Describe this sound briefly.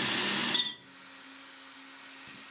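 Two brushless RC motors on a test rig spinning 3D-printed double-helical (herringbone) gears through a 5:1 reduction, running steadily.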